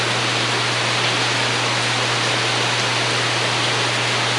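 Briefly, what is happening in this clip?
Steady rain pattering on a porch roof: an even wash of sound with no breaks.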